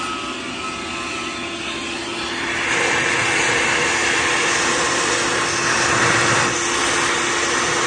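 Vacuum cleaner running steadily, sucking loose debris from around the engine's fuel injector ports. It gets louder about two and a half seconds in.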